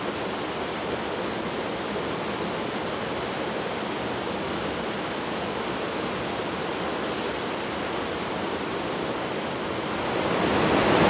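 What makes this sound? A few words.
waterfall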